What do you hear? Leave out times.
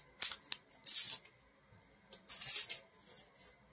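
A white plastic mailer being cut and pulled open by hand: a run of short crinkling rustles and snips.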